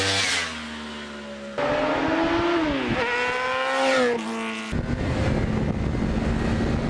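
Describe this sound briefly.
Motorcycle engines revving hard under acceleration and passing by, in a string of short spliced clips. The pitch climbs through the gears and drops as a bike goes past, and the sound changes abruptly at each cut.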